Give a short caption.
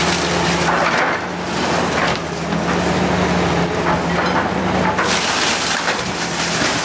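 Hydraulic excavator demolishing a building: its diesel engine runs steadily while wood and metal debris crunch, splinter and crash down in repeated impacts.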